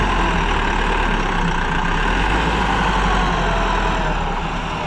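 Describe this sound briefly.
Tractor diesel engine running steadily.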